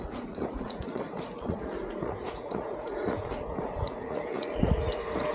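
Trekking-pole tips and shoes tapping on asphalt in a brisk walking rhythm, with a few faint high bird chirps.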